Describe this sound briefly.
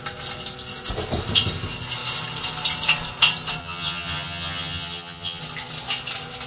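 Water being poured into the water compartment of a heated Starfrit Rock smokeless electric grill, a continuous trickling with many small drips and splashes.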